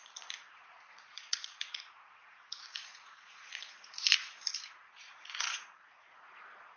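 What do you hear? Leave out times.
Handling noise from a black laptop power cord being turned over in fabric-gloved hands: scattered soft rustles and small plastic clicks and taps from the cloverleaf connector and plug.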